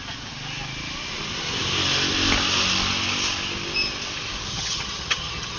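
A motorcycle passing in the street, its engine note swelling to its loudest about one and a half to two and a half seconds in and then fading. A short high beep about three and a half seconds in.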